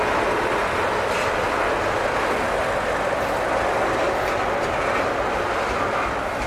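Double-stack intermodal container well cars rolling past: a steady rolling noise of steel wheels on the rails, with a few faint clicks.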